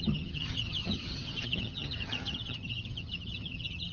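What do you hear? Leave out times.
A brood of young chicks peeping continuously: many short, high peeps overlapping without a break.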